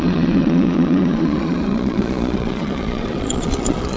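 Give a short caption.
Boat's outboard motor running steadily at low speed.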